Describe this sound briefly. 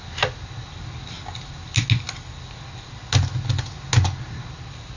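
Laptop keyboard keys pressed one at a time.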